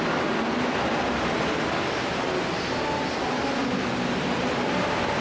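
Steady rushing background noise with faint, scattered tones beneath it.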